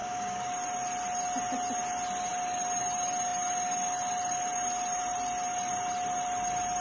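Vacuum cleaner running steadily, a constant whine over a rush of air, as its hose nozzle is drawn over a cat's fur.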